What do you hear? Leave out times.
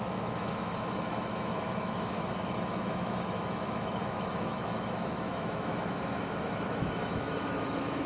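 2012 Rheem 4-ton heat pump outdoor unit running steadily in cooling mode: the condenser fan's even rush of air with a low hum underneath.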